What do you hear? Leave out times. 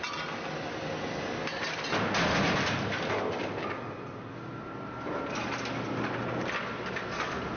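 Komar EM-40G auger compactor's screw auger crushing metal and plastic exercise-equipment parts: a dense, continuous run of cracks, snaps and crunches with louder bursts.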